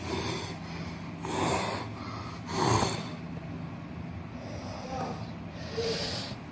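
A person breathing heavily: loud, noisy breaths about every second or so, the loudest about two and a half seconds in, over a steady low hum.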